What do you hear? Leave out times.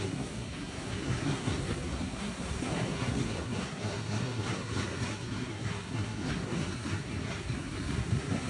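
Freight train of covered hopper wagons passing close by, with a steady loud rumble of steel wheels on rail and a clickety-clack over the rail joints. A few brief high wheel squeals cut through.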